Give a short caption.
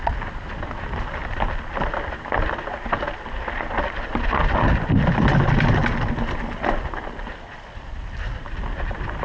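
Mountain bike descending a dirt singletrack: a steady rumble of tyres and wind, with sharp knocks and rattles from the bike over rough ground.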